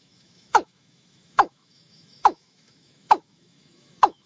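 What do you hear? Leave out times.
Watercock calling.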